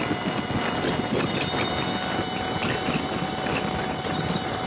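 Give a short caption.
Wind buffeting and road noise from a motorcycle at freeway speed, picked up by its dash camera's microphone, with a steady whine running through it.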